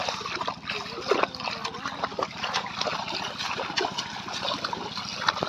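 Feet splashing through shallow water: a run of quick, irregular splashes with water trickling in between.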